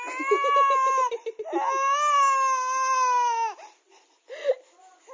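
A baby crying: two long wails of a second and a half or more each, the second falling slowly in pitch, then a few short sobbing cries near the end.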